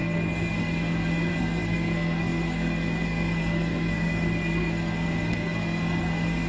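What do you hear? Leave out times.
A steady, unchanging electrical-sounding hum with a few constant tones, one low and strong and others higher and fainter.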